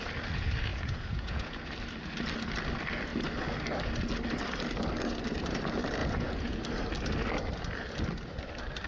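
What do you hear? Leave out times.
Trek Remedy full-suspension mountain bike ridden over rough trail: the tyres rolling on dirt and rock while the bike rattles with many small clicks and knocks, and wind buffets the microphone.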